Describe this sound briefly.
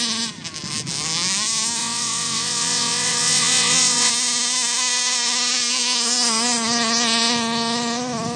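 HPI Baja large-scale RC buggy's two-stroke petrol engine buzzing at high revs.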